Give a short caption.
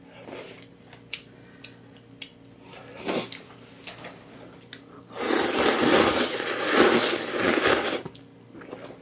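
A person eating jjamppong noodles.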